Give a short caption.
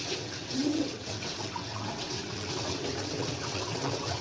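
Water running and splashing in a metal bowl as a bunch of lemon basil (kemangi) leaves is washed by hand to rinse off the dirt.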